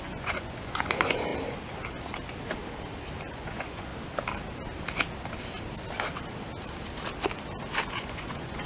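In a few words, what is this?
foil wrapper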